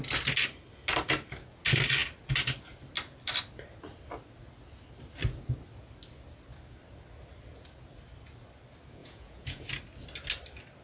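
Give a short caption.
Plastic LEGO pieces clicking and tapping as a small LEGO car model is handled.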